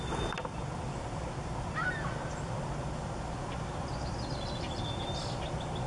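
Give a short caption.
Outdoor ambience.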